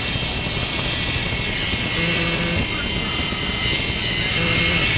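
Small electric drive motors of a MiniQ 4WD line-follower robot whirring as it drives along the line, a faint high whine of several tones that grows a little louder about four seconds in.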